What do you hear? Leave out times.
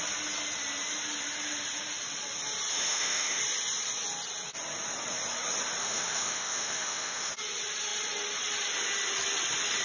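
N-gauge model train running on its track.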